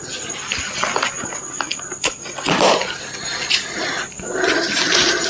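Rustling and handling sounds as clothes and packed items are moved around inside a bag, with scattered clicks, a louder knock about two and a half seconds in, and a longer stretch of rustling in the second half.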